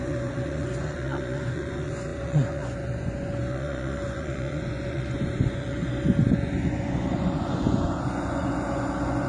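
Heavy diesel machinery engine running steadily, with a few sharp knocks about five and a half to six and a half seconds in.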